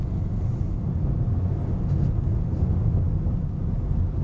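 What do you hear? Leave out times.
Steady low rumble of a Chevrolet car's engine and tyres on the road, heard from inside the cabin while driving.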